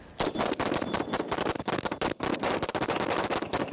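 Three guns firing rapidly at the same time, the shots overlapping in a dense, unbroken string that starts about half a second in.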